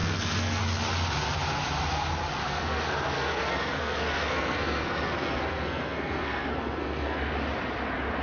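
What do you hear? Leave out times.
Twin-engine amphibious firefighting water bomber passing low overhead.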